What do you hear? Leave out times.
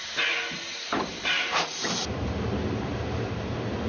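Steam locomotive.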